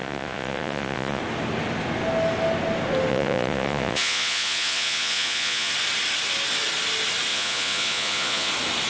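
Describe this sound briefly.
New York City subway train running past a station platform: a steady rumble and hiss of wheels on rail, with brief high squeals now and then.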